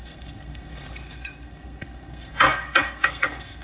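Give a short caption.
Soft patter and rustle of a gloved hand arranging cooked calamari and shrimp on a platter.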